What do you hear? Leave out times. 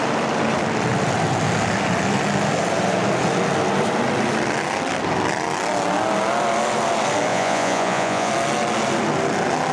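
Demolition derby cars' engines running and revving together, several engine notes rising and falling over one another in a steady, loud din.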